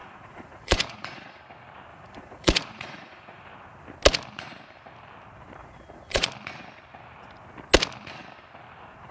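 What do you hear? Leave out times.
Romanian WASR-10 UF underfolder AK rifle, in 7.62×39, firing single shots in slow, steady semi-automatic fire.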